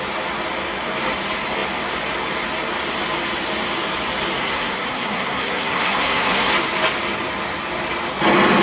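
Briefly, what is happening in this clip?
Oxy-acetylene torch flame hissing steadily as it heats a small piece of metal to a glow for forging.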